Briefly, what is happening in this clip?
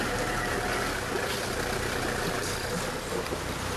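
Outdoor background noise over a steady low hum.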